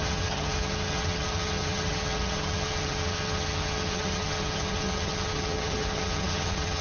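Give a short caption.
Steady electrical mains hum with a ladder of overtones and a little static, carried on the church's recording or sound system during a silent pause.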